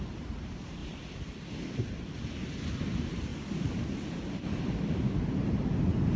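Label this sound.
wind and surf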